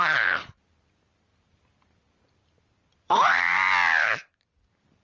A few different options for a high monster/creature scream, or maybe it's just me after a project crash. It's fun to be a monster.